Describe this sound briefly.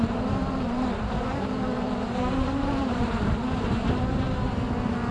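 Hubsan X4 Pro H109s quadcopter's motors and propellers whining steadily in flight, several tones that bend up and down now and then as the motor speeds change.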